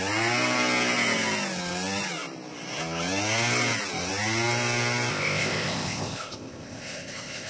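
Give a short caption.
Small engine of a motorised palm-tree climbing machine running steadily.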